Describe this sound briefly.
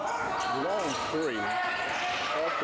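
Sounds of a basketball game in a gymnasium: a basketball dribbling on the hardwood court, with overlapping voices of players, coaches and spectators carrying through the hall.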